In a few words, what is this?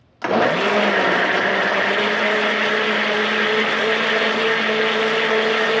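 blender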